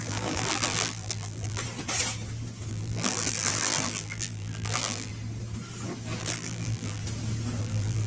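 Hydraulic excavator's engine running steadily, with irregular bursts of metallic scraping and hiss as its claw attachment digs through scrap metal.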